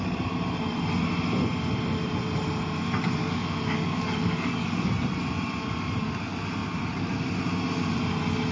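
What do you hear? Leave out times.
Excavator's diesel engine running steadily, with scattered sharp knocks and snaps over it.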